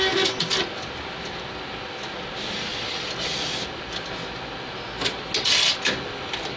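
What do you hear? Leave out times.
A printer running through a print job.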